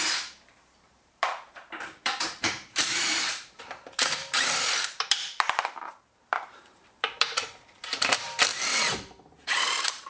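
Impact wrench running in repeated short bursts, each about half a second to a second long, spinning the lug nuts off a Nissan GT-R's front wheel. Sharp clicks come between the bursts.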